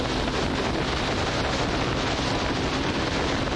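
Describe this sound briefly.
Wind rushing over an action camera's microphone while riding a KTM Duke 390 at road speed, with the bike's single-cylinder engine droning steadily underneath.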